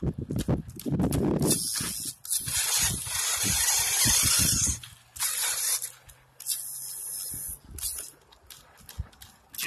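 Cheap 1/10-scale RC rock crawler stuck in a hole, its small electric motor running and its tyres spinning in loose dirt, throwing grit in hissing spurts, with low thumps at the start. The crawler is running on a low battery.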